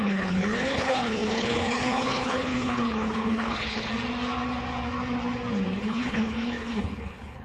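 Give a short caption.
Travis Pastrana's 850-whp Subaru STI 'AirSlayer' flat-four engine held at high revs, its pitch dipping and climbing back several times, over a rushing tire noise.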